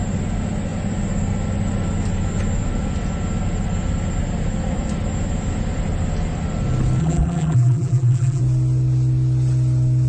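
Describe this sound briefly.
A ferry's engines running at cruising speed, a steady low drone with a faint high whine over the rush of the wake.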